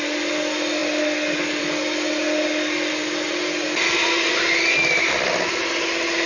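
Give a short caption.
Kambrook electric hand mixer switched on and running steadily, its beaters whirring through pancake batter in a stainless steel bowl.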